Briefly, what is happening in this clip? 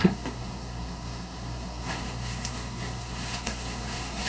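Small RC truck parts clicking and clattering on a tabletop as they are handled, in scattered short knocks, a couple of them quick double or triple clatters, over a steady low electrical hum.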